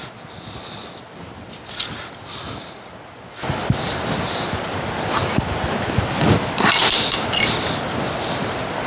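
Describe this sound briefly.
Small metal clicks and clinks as the sector arms are fitted back onto a dividing head's index plate by hand.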